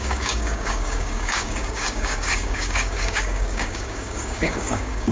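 Glass pepper grinder being twisted by hand over a pot, giving irregular sharp clicks, with a faint low hum underneath.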